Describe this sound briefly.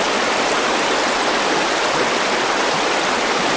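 Shallow mountain stream running over stones and gravel: a steady, unbroken rush of water.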